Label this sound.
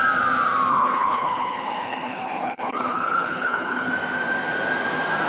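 siren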